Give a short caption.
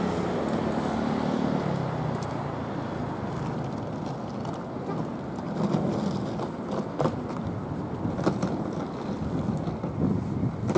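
A car passing close by on the road.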